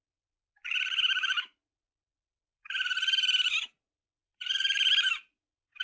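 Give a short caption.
Weasel calling over and over.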